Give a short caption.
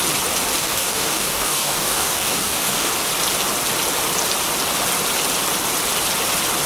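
Heavy rain pouring steadily onto wet pavement, an even, unbroken hiss.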